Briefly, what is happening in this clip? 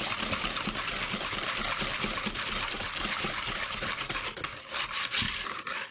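Wire whisk beating wet cake batter in a mixing bowl: fast, continuous strokes of wire through liquid and against the bowl, with brief pauses.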